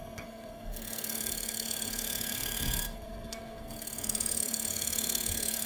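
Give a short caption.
Skew chisel tip cutting a bead into a bowl spinning on a wood lathe: three rasping cutting passes.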